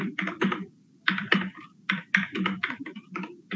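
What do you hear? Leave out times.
Computer keyboard being typed on in quick bursts of keystrokes.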